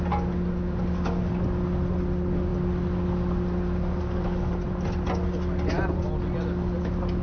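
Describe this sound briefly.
A boat's engine running steadily at constant revs, with water washing past the hull.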